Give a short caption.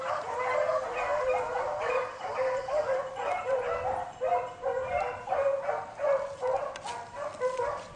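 A pack of beagles baying continuously, many voices overlapping as they run a rabbit's track.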